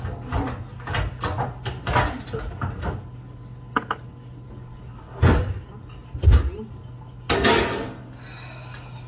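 Kitchen handling noises, someone getting a pan out of a cupboard: a run of small clicks and rustles, then a knock, a heavy thump a little past the middle, and a short rush of noise soon after.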